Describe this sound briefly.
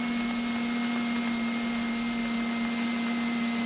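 Cessna 172N Skyhawk heard through the intercom in flight: a steady hiss with a low steady hum. A high whine tracks engine speed and slides down in a few steps to about half its pitch as the engine is throttled back for a stall.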